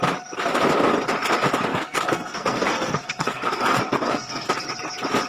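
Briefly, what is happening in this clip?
Sacks and bundles of scrap plastic being handled and thrown up onto a load: irregular knocks, crackling and rustling.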